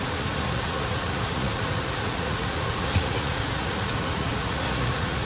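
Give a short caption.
Steady hum and rush of an electric fan running at the workbench.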